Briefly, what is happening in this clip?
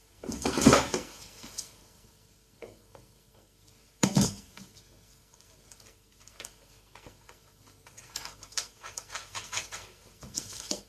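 Hands working at a washing machine's plastic outer tub.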